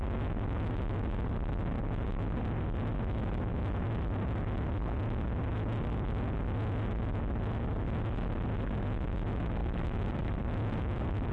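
Wind buffeting the microphone of a bicycle-mounted action camera at riding speed: a loud, steady rumble with no break, with tyre and road noise under it.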